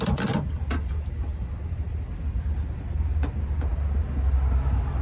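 Plastic PDR reflector board shifted on its flexible arm, with a few quick clatters in the first half-second, then a steady low rumble.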